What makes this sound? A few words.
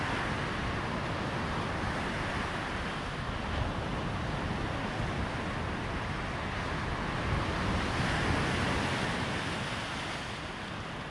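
waves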